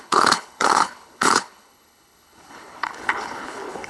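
Polar Star HPA-powered airsoft MP5 fired in four short full-auto bursts about half a second apart, each a quick rattle of shots. Two faint taps follow about three seconds in.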